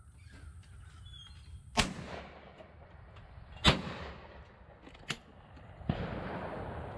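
An SKB over-under shotgun fires two shots at sporting clays targets, about two seconds apart, each crack trailing off in an echo. The second shot is the louder. A fainter sharp crack follows about a second and a half later.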